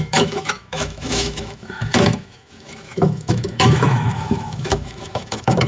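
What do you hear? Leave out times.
Thin cut wooden pieces being pried loose and lifted from taped-down stock with a metal spatula: irregular clicks, scrapes and knocks of wood and metal.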